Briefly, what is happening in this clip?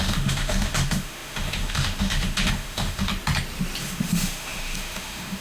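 Typing on a computer keyboard.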